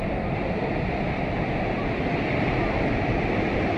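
Ocean surf breaking and washing in, a steady rushing noise with no distinct crashes.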